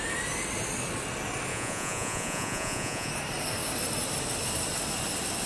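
Steady background roar of a large indoor shopping mall, with faint distant voices mixed in.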